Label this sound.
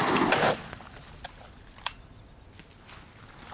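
shotgun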